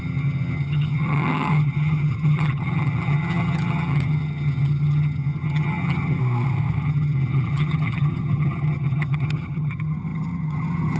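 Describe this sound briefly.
Sea-Doo personal watercraft engine running at speed, its note rising and falling again and again as the throttle is worked over the chop, with rushing spray and water slapping the hull.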